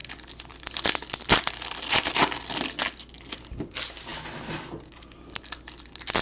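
Foil 2018 Topps Chrome baseball card packs crinkling and tearing as they are ripped open by hand, in irregular crackly bursts with sharp clicks.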